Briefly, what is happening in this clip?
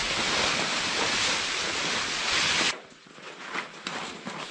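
A large nylon tarp rustling and scraping as it is pulled down off a shelter, a steady rushing noise.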